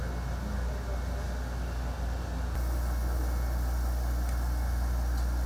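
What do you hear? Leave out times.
Steady low machine hum in a workshop.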